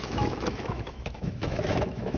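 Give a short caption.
Hands rummaging through a bin of mixed secondhand goods, hard items knocking and clattering against each other in quick, irregular knocks.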